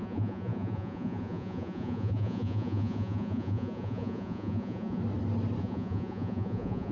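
Steady low mechanical hum of running machinery, holding a few steady low tones without a break.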